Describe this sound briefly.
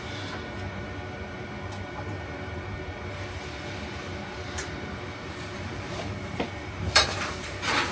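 Network patch cables being handled in a cabled rack.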